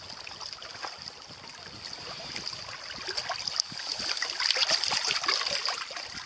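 Shallow lake water splashing and trickling around shoreline rocks as a hand-held brown trout is let go into it. The splashing grows louder past the middle.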